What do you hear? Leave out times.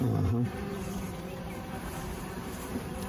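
Honey bees buzzing steadily on an open brood frame: a constant hum of the colony.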